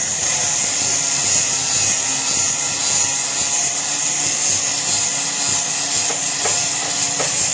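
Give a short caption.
Handheld electric angle grinder running steadily with a sanding disc pressed against a wooden spade handle: a constant motor hum under the hiss of the disc on the wood.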